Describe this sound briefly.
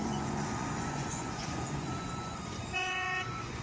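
Steady traffic on a busy city street, cars and trucks driving past.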